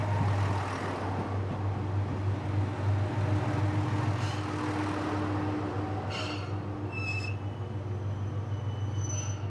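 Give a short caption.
Single-car diesel railcar approaching and pulling in.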